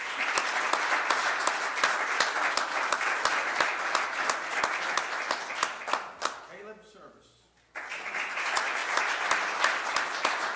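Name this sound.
applause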